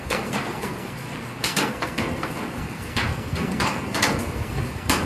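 Fire burning in a metal burn barrel in the rain: irregular crackles and pops over a steady hiss, the sharpest pops a little under one and a half seconds in and again around two and a half, three and a half and four and a half seconds in.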